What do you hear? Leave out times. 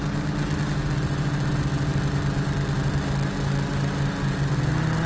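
Small electric quadcopter's motors and propellers whining steadily.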